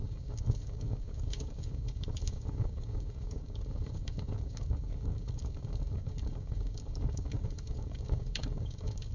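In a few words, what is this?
bonfire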